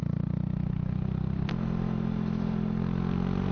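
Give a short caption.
Honda Grom MSX125's 125cc single-cylinder four-stroke engine running under throttle through an aftermarket dual-outlet full exhaust, heard on board while riding.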